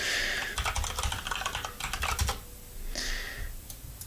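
Typing on a computer keyboard: a quick run of key clicks lasting about two seconds as a password is entered, followed by a short hiss a little after three seconds.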